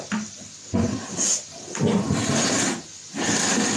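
Plastic shop vac body being handled and slid about on a wooden tabletop: a series of short scrapes and knocks, some sharp-edged and some drawn out over most of a second.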